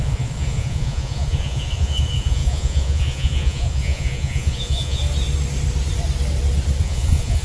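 Outdoor ambience: a steady low rumble with a few faint, brief bird chirps, about two and five seconds in.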